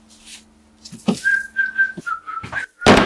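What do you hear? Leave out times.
Someone whistling a short tune, the notes stepping up and down.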